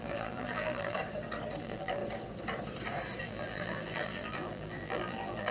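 Mirage volcano show erupting: a dense, steady crackling hiss full of small sharp pops as the fire effects burn, heard through a TV speaker.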